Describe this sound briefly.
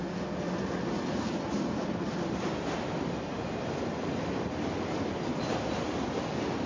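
Freight train passing close by.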